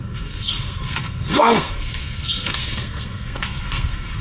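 Bamboo walkway poles and slats creaking and clicking as a man's weight shifts on them while he steps down. A short voiced exclamation rises and falls about one and a half seconds in, over a steady low rumble of wind on the microphone.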